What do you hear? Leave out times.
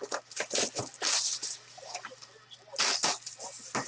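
Plastic shrink wrap being torn and crumpled off a sealed trading-card box, an irregular run of crinkling crackles.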